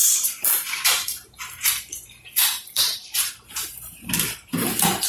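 Close-miked mouth sounds of people eating seafood boil: wet chewing and lip smacking, irregular clicks and smacks with short pauses between.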